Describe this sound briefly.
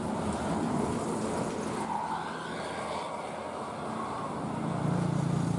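Road traffic and a passing tour bus.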